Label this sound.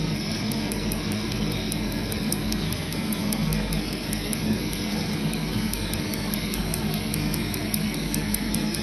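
tattoo laser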